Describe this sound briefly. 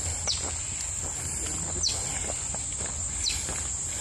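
Forest insects keeping up a steady high-pitched drone.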